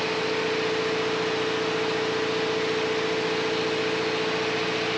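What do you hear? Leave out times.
Diesel engine-room machinery running steadily: a constant hum with broad machinery noise, its tones shifting a little a few times.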